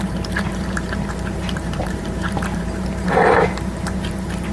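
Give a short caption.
Two cats lapping and eating from a small glass bowl: faint, quick wet licking and chewing ticks.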